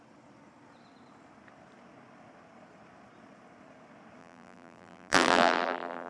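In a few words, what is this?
pistol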